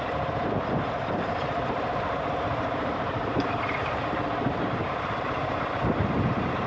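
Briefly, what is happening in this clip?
GasGas ES700 enduro bike's single-cylinder four-stroke engine running steadily on a trail ride, with a few sharp clicks and knocks scattered through it.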